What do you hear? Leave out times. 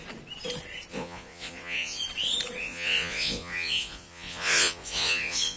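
Wet chewing and lip-smacking of someone eating rice and curry by hand: a run of small clicks and squelches.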